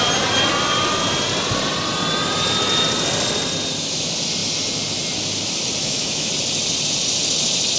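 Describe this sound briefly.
80mm electric ducted fan of a scale RC jet whining as the model passes, with a sweeping whoosh.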